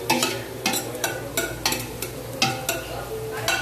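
Metal spoon scraping and clinking against the bottom of a stainless steel pot, stirring chopped aromatics in hot oil, with a light sizzle of frying underneath. The strokes come about two or three a second.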